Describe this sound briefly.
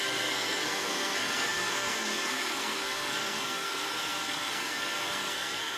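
Robot vacuum cleaner running, a steady whir with a faint whine.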